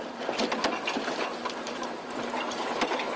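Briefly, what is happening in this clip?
Hydraulic excavator travelling on its crawler tracks, heard from the cab: a steady diesel engine hum under continuous rapid clattering of the track links.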